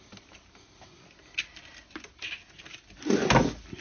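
Handling noise from a plastic Flow Hive Flow Frame being worked on a wooden bench: faint clicks and rustles of plastic and wire, then a louder rubbing bump about three seconds in as the frame is turned onto its side.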